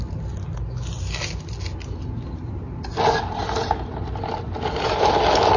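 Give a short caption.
A plastic straw is pushed through the dome lid of a cup of iced coffee and stirred, scraping and squeaking against the plastic lid while the ice rattles.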